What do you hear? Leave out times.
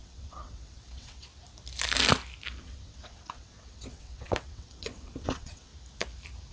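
Close-up chewing of a club sandwich with lettuce and apple slices: moist crunching and crackling in quick irregular clicks.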